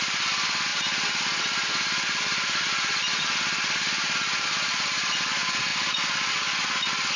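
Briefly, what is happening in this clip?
Weima WM 900 walk-behind tiller's 7 hp engine running steadily under load while its rotary tines work hard, compacted soil, with a few faint sharp ticks now and then.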